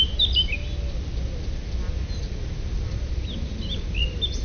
Soundscapes > Nature
Summer meadow - Houghton Lodge
The recorder was placed in the long light brown grass and you can hear insects chirping, a bird occasionally singing and a couple of fat pigeons fly over. About a minute in, the insects slow down with the noise and a gentle breeze runs over the recorder. It was hot, about 25 degrees C and very peaceful. Zoom H1e - clippy mics, slight low-cut.
ambience, birds, breeze, dry, field, field-recording, gardens, heatwave, hot, houghton, insects, lodge, meadow, nature, relaxing, summer, uk